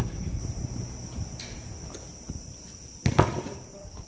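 A basketball thudding on an outdoor court a few times, with the loudest hit about three seconds in.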